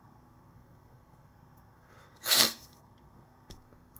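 A single short, explosive breath sound from a person, sneeze-like, about two and a half seconds in, then a small click near the end, over a faint steady hum.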